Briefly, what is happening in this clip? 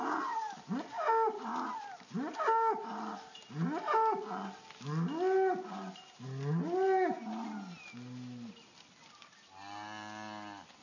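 Angus cows and calves mooing: a fast run of short rising-and-falling calls, several voices overlapping, for most of the time.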